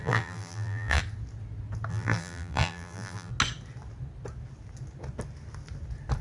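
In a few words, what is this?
knocking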